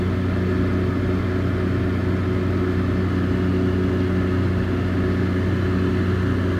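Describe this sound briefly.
Electric fan running with a steady low hum.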